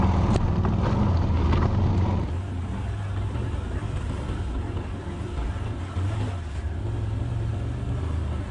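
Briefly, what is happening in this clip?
ATV engines running at low trail speed, a steady low drone.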